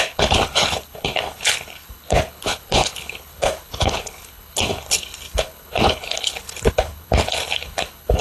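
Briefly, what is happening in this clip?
Fingers working sticky mouse-trap glue in a little water in a plastic bowl: irregular sticky clicks and squelches as the fingers pull away from the stringy mass.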